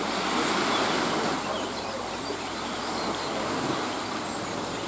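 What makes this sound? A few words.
sea waves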